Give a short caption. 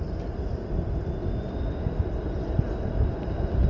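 TTC Flexity Outlook streetcar running on the rails right alongside.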